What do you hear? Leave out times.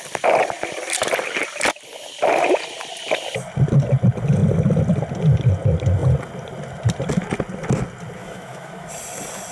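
Underwater sound of a scuba diver's breathing, with exhaust bubbles gurgling in spurts. Scattered clicks and knocks run through it, and the sound shifts abruptly several times.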